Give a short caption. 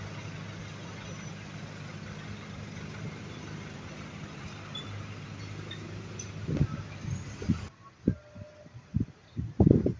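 Steady low hum of a standing train, two held tones under general outdoor noise.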